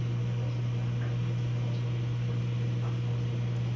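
Steady low electrical hum from running aquarium equipment, even throughout with no change.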